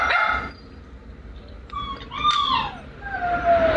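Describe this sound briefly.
A dog barking repeatedly.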